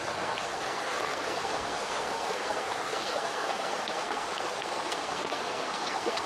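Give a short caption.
Steady rush of flowing stream water, with scattered small clicks and mouth sounds from oysters being eaten off the shell.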